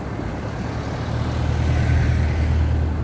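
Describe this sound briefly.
Road traffic.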